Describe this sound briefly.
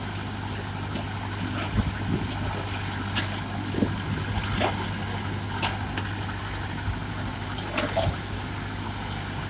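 Mahindra tractor's diesel engine running steadily while its AgriBULL backhoe bucket digs through brick and concrete rubble. Scattered clinks and knocks of rubble, with three much louder sharp knocks.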